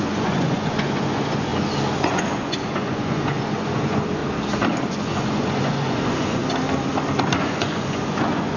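Doosan crawler excavator's diesel engine running steadily under load while its bucket digs into soil, with scattered clicks and scrapes from the bucket and the dirt.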